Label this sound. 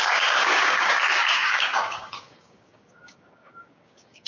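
applause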